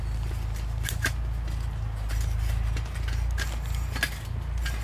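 Small split sticks of wood being dropped by hand into a small stainless-steel wood-gas camping stove. One sharp click of wood on metal comes about a second in, with a smaller one just after and a few light knocks later.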